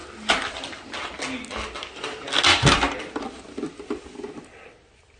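Handling noises from a Shark upright vacuum's dust cup: a few clicks and rustles with one louder knock about two and a half seconds in, with the vacuum motor not running.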